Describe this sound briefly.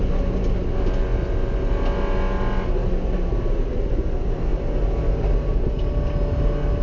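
Porsche 944 race car's four-cylinder engine heard from inside the cabin while lapping a track, pitch climbing under acceleration and dropping at each lift or gear change, over and over.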